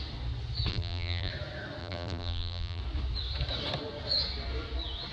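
Birds chirping: short, sharp high chirps that dip and rise, about one a second, with one longer falling call about a second in, over a faint low rumble.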